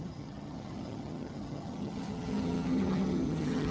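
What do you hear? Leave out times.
Aircraft passing low overhead on approach.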